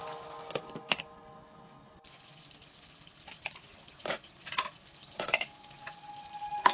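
Thick tomato-based stew of pork ribs simmering in a pot, with scattered pops of bursting bubbles as the sauce reduces.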